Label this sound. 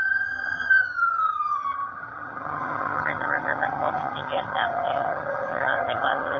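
siren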